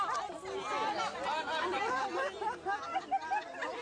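Speech only: several women chatting, voices overlapping in lively conversation.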